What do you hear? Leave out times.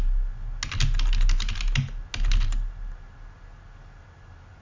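Typing on a computer keyboard.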